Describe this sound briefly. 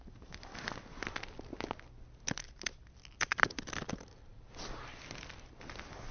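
Crunching and crinkling on snow-crusted ice as a small plastic box and other ice-fishing gear are handled and set down.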